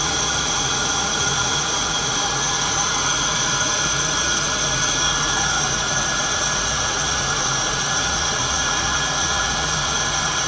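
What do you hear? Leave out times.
Santoker Q5 coffee roaster running during a roast: a steady whir from its fan and motor with a high, even whine, unchanging throughout.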